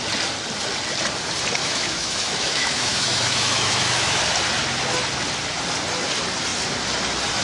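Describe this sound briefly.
Floodwater sloshing and splashing as people wade and a scooter is pushed along a flooded street, over a steady rush of moving water.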